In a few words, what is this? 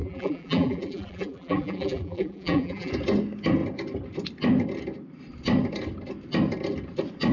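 ratchet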